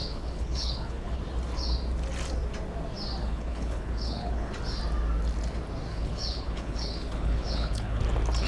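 A small bird chirping over and over in short high notes, about one or two a second, over a steady low hum. A few soft clicks come from rice being mixed by hand on a steel plate.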